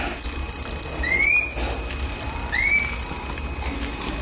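White canary nestling giving thin, high begging cheeps while being hand-fed from a feeding tube: a handful of short chirps spread through, with a couple of rising squeaks.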